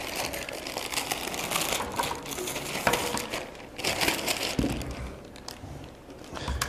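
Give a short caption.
Clear plastic bag crinkling and rustling as it is handled and pulled open.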